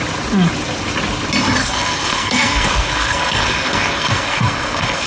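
Minced pork sizzling in a non-stick frying pan while a plastic spatula stirs it, with several scrapes and taps of the spatula against the pan.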